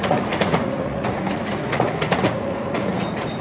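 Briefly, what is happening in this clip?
Office photocopier running a multi-copy job.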